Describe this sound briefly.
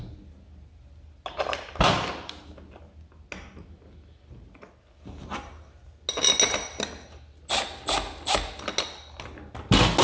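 Metal hardware and hand tools clinking and knocking on a steel tool-cart tray as small pneumatic wheels are handled and fitted onto their axle bolts. It is a scatter of sharp clinks and thuds.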